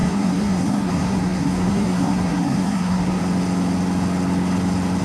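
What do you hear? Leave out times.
Cessna 150's four-cylinder Continental O-200 engine and propeller heard from inside the cabin in cruise: a loud, steady drone with airflow hiss.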